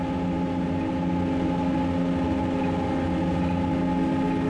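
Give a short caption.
Ship's deck crane machinery running as it hoists and slews a clamshell grab of coal: a loud, steady mechanical hum made of several tones.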